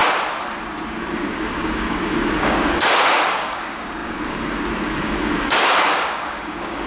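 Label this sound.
pistol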